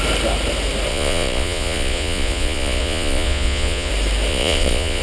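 Steady low rumble of wind on the microphone, with faint outdoor background noise.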